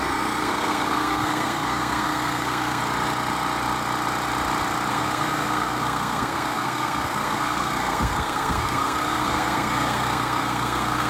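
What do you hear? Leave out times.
Open-frame portable generator's gasoline engine running steadily at a constant speed, with an even hum.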